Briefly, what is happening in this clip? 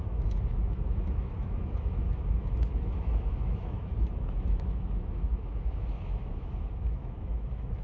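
Car driving along a street, heard from the car: a steady low rumble of road and engine noise with wind buffeting the microphone.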